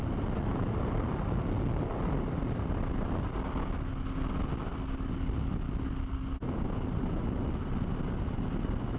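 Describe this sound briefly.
Kawasaki Ninja 250R's small parallel-twin engine cruising at a steady note, with heavy wind rushing over the microphone at road speed.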